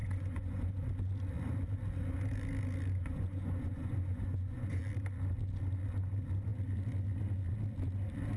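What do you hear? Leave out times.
Loud, steady low wind rumble on the microphone of a bike-mounted action camera moving at about 22 mph in a racing pack.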